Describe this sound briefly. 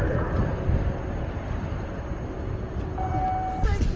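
Wind buffeting the microphone, a rumbling low noise that rises and falls.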